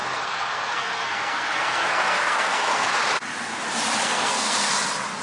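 Steady hiss of rain on a wet street, with a car's tyres swishing past on the wet road and swelling about two and a half seconds in. The sound breaks off suddenly a little past halfway and comes back with another swell.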